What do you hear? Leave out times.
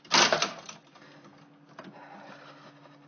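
Several sharp knocks and clatters.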